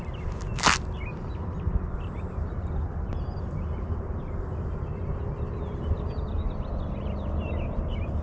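Wind rumbling on the microphone, with faint birds chirping, and two sharp slaps a little under a second apart near the start.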